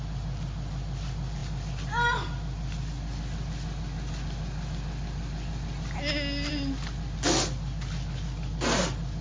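A steady low mechanical hum, like a running motor or engine. Over it come a few brief faint voice sounds and two short hissy bursts near the end.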